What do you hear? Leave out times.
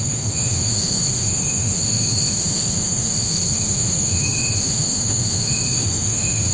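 Crickets chirping.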